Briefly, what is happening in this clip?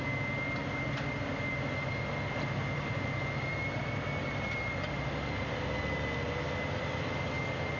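A Caterpillar D10R crawler dozer push-loading a Caterpillar 631E wheel tractor-scraper: heavy diesel engines running hard under load, with a steady high whine that wavers slightly in pitch.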